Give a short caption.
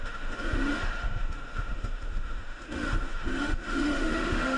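A KTM dirt bike's engine, heard from on board, revving up and dropping back again and again as the throttle is opened and closed. The bike's chassis rattles and clatters over rough ground.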